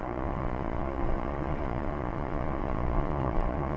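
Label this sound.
vehicle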